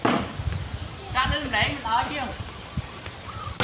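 A volleyball struck twice by hand, two sharp slaps about three and a half seconds apart, the first the louder. Players' voices call out between the hits.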